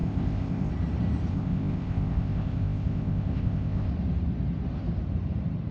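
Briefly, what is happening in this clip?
Autorack freight train rolling past.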